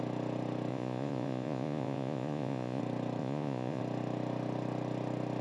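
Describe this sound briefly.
Walk-behind rotary lawn mower's small single-cylinder engine running steadily at a constant speed.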